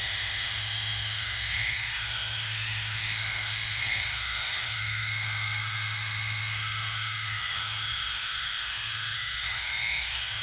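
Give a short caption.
Small AA-battery-powered vibrating facial massager buzzing steadily as its head is pressed against and moved over the skin of the face, the pitch wavering slightly.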